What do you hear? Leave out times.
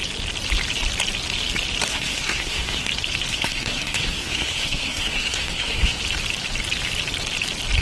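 Fish frying in hot fat, a steady sizzling hiss with a few sharp crackles along the way.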